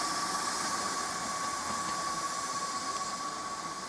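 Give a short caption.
Class 158 diesel multiple unit pulling away under power.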